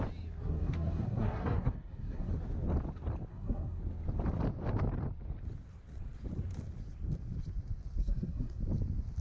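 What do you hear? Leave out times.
Small boat's outboard motor running at a steady hum, with heavy wind buffeting the microphone and choppy water against the hull.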